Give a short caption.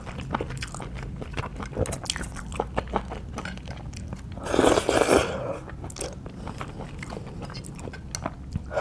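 A person eating grilled oysters with garlic and glass noodles: slurping the oyster from the shell and chewing, with a few louder slurps scattered through.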